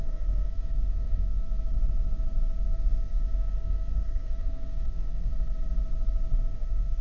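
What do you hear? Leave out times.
Helicopter in flight heard from inside the cabin: a loud, steady deep rumble with a constant high whine over it.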